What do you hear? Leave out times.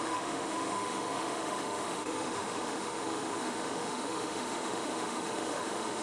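Drill press running steadily as it drills the corner holes through a plastic cover plate.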